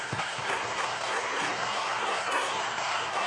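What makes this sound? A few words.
applause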